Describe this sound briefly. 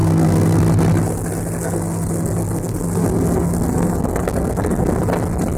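Motorboat engine running steadily under way while towing a tube, mixed with the rush of the wake and wind noise.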